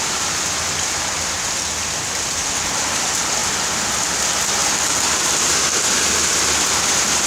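Heavy rain pouring down in a steady hiss during a storm, growing a little louder about halfway through.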